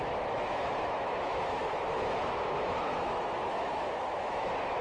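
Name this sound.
diesel locomotive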